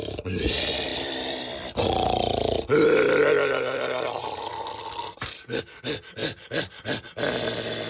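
A man making long, wordless vocal sounds, then laughing in short bursts near the end.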